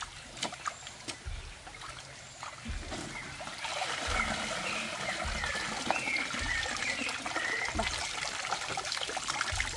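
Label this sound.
water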